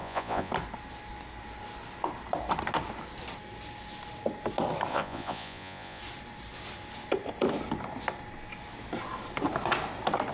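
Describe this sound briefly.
Hard plastic parts of a sushi-making machine being handled by hand: irregular clicks, knocks and clatters as a tray, gears and a cover plate are lifted off and fitted onto metal shafts.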